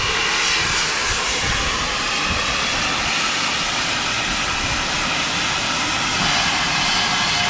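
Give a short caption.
Steam locomotive 7812 Erlestoke Manor, a GWR Manor class 4-6-0, moving off slowly: a loud, steady hissing roar of steam over a low rumble from the locomotive and tender.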